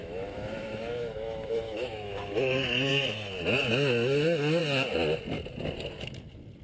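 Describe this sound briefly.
Honda TRX450R quad's single-cylinder four-stroke engine running close by.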